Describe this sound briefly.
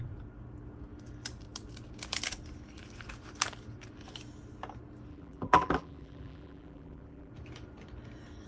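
Vinyl and its paper backing sheets crinkling and rustling as they are handled and peeled.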